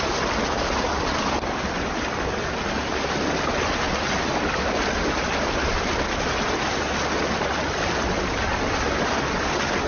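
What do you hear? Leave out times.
Steady rushing of water, an even noise with no distinct events.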